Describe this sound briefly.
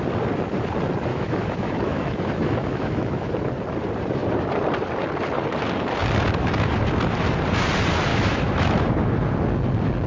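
Wind rushing over the microphone of a motorcycle at road speed, with the motorcycle's engine and tyre noise underneath.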